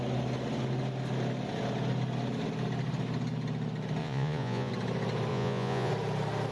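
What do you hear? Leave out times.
A tracked WWII tank destroyer drives by on its tracks with its engine running.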